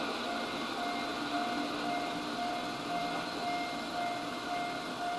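Steady mechanical whir of an 8mm film projector running, with a faint whine that pulses about twice a second.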